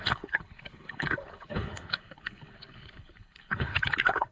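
Water sloshing and splashing in irregular bursts, with scattered sharp knocks, heaviest a little before the end.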